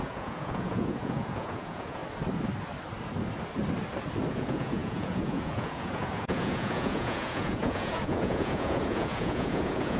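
Flash flood surging down a dry sandy wash, its front a mat of floating wood debris: a steady rushing rumble that turns hissier about six and a half seconds in.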